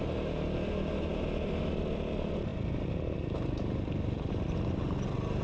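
Small motorcycle engine running under way, heard from on the bike with a steady rush of riding noise; the engine note changes a little about halfway through.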